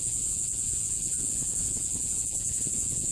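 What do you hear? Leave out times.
Steady, unbroken chorus of insects (crickets or cicadas) buzzing high-pitched, with a few faint clicks that may be crackles from the wood fire burning in the log.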